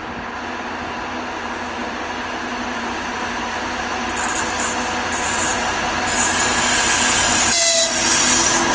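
2TE25KM two-section diesel locomotive hauling a freight train, its engine growing steadily louder as it approaches and passes close by, with the horn sounding in greeting.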